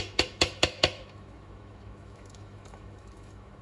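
A metal spoon tapped five times in quick succession against a plastic blender jar, knocking off thick cultured cream, within the first second. After that only a faint steady low hum remains.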